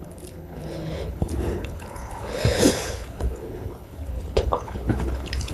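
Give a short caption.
Close-up eating sounds from food eaten by hand.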